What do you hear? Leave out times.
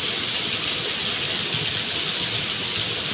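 Heavy rain pouring down onto flooded pavement, a steady hiss.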